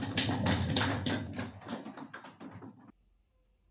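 Audience applauding, a dense patter of many hands clapping, which cuts off suddenly about three seconds in, leaving only faint room tone.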